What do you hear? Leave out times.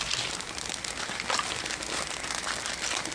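A newly lit campfire of dry conifer twigs and split kindling crackling, with irregular sharp pops and snaps.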